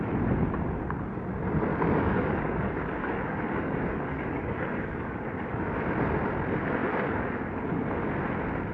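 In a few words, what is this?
waves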